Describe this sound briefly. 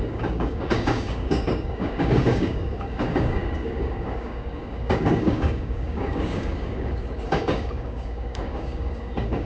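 Local electric train running along the line, heard from inside the front car: a steady rumble of wheels on rail, with irregular clacks as the wheels cross rail joints and a faint steady tone underneath.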